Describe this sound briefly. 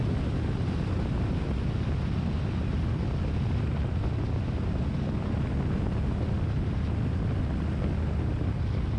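Harley-Davidson Sportster XL1200R's 1200 cc air-cooled V-twin running steadily at a constant speed under wind rush on the microphone.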